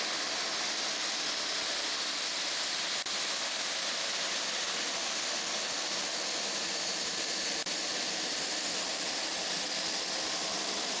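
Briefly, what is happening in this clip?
Twin-turboprop Beechcraft King Air taxiing, its engines giving a loud, steady hiss and whine with the propellers turning.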